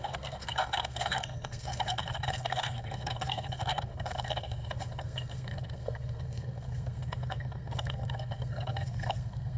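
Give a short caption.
CFMoto ZForce 800 side-by-side's 800cc V-twin running at low revs as it crawls down a rocky dirt slope, with the tyres crunching and scraping over stones and loose soil.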